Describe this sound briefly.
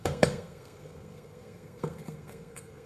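A metal spoon knocking and scraping against a frying pan as onions are stirred.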